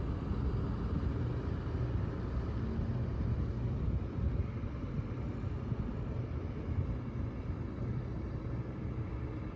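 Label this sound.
bus engine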